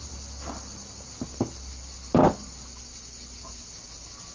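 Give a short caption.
Steady high insect buzzing throughout. A few sharp clicks and knocks from handling fishing tackle on the workbench.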